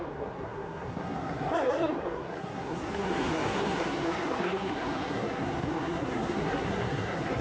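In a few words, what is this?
train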